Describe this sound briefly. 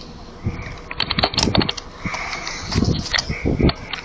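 A run of sharp clicks and knocks.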